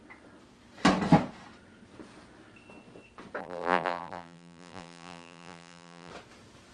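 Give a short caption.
Kitchen utensils and a metal baking pan clattering on a stone countertop as they are handled.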